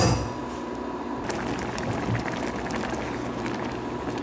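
Peach and date jam mixture simmering in a pan, with a steady fizz of many small bubbles popping from about one and a half seconds in. A single sharp knock sounds just after the start.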